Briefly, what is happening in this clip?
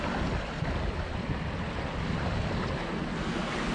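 Wind gusting on the microphone over small waves lapping against a rocky shore.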